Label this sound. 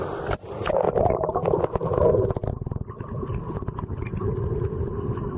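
water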